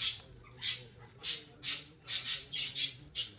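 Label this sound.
guinea pig chewing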